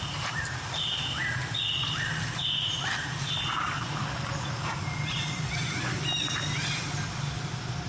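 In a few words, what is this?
animal call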